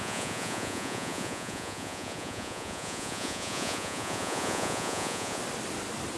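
Steady wash of sea waves, with some wind noise on the microphone.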